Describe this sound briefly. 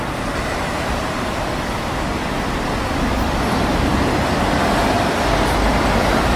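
City street traffic: steady road noise of passing cars and buses.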